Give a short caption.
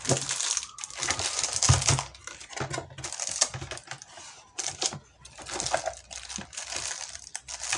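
Plastic bags crinkling and cardboard packaging being handled, with scattered light knocks and rustles.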